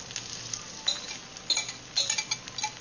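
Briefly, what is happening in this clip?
Fried rice sizzling in a steel wok while a wooden spatula stirs and scrapes through it in regular strokes.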